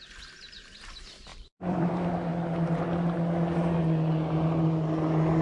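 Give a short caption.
Fishing reel being worked, with scattered clicks and light splashes.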